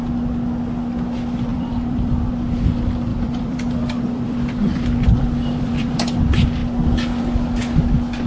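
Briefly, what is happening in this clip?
An electric fan running with a steady hum, wind buffeting the microphone, and scattered light clicks and rustles from a boat cover being handled and fitted.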